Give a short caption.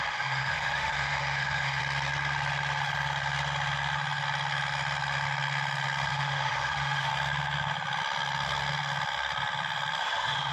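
Ford farm tractor's diesel engine running steadily under load as it pulls a disc harrow through ploughed ground, with rattling and clattering from the harrow.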